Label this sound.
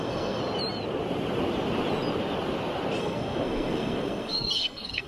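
bird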